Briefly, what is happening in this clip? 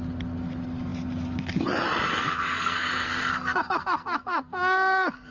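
A steady low hum.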